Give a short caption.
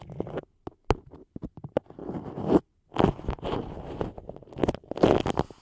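Beeswax food wrap crinkled and rubbed right on a microphone.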